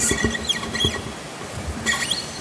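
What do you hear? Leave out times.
Handling noise at a table microphone: a scatter of soft knocks and bumps, with a few short squeaks, as things are moved about on the table.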